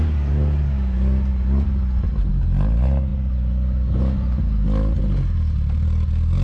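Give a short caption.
Peugeot 106 GTI's engine running unevenly after years of standing, just jump-started, and kept on the throttle so it won't stall; the revs rise and fall throughout. Scattered clunks and rattles can be heard as the car rolls over rough ground.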